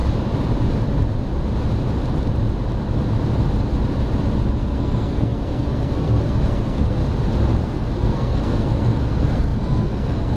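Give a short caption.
Steady low road and wind roar inside a BMW 330d's cabin while cruising on the Autobahn.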